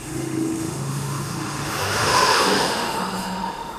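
A vehicle passing, its noise swelling to a peak about halfway through and then fading.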